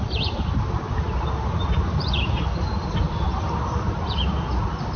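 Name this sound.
bird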